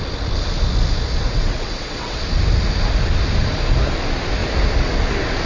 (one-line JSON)
{"title": "永鎮海濱公園, Yilan County - At the beach", "date": "2014-07-26 15:06:00", "description": "At the beach, Sound wave, Birdsong sound, Small village\nSony PCM D50+ Soundman OKM II", "latitude": "24.77", "longitude": "121.82", "altitude": "15", "timezone": "Asia/Taipei"}